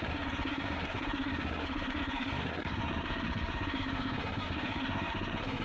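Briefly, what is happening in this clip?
Kohler engine of a Woodland Mills bandsaw mill running steadily at high speed.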